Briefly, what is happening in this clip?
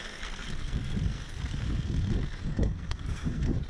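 Mountain bike descending rocky singletrack: tyres rolling over loose rock and dirt, with the bike rattling and clattering over the stones. A steady low rumble of wind on the microphone runs under it.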